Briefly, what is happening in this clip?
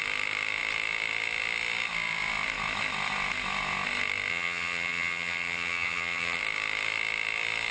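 Single-cylinder four-stroke Honda GX200-clone kart engine at racing speed.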